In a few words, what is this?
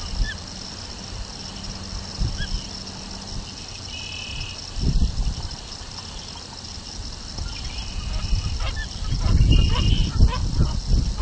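osprey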